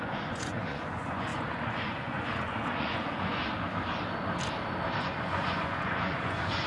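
Steam locomotive OKz32-2 working a train, its exhaust chuffing in an even rhythm of about two to three beats a second over a steady rumble.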